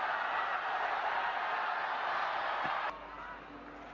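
Cricket stadium crowd cheering a well-played shot, a steady din of many voices that cuts off suddenly about three seconds in, leaving quieter ground noise.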